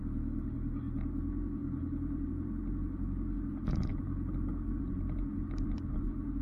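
Off-road 4x4's engine running at a steady low rumble, with a single knock about three and a half seconds in.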